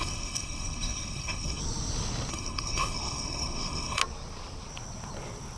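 A steady, high-pitched chorus of insects in the grass around the pond, with one sharp click about four seconds in.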